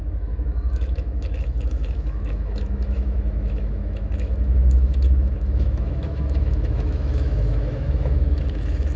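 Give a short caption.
Metal clicks and a sharp clank of a wrench working the gear-oil drain bolt on a Yamaha Fascino scooter's transmission, over a steady low hum. Later the bolt is turned out by hand and the old gear oil begins to trickle into a plastic drain container.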